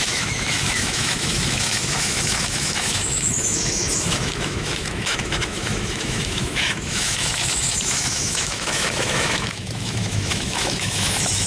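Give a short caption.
Waterproof rain jacket fabric rustling and crinkling close up as it is pulled on over the head and adjusted, with many small handling clicks and scratches.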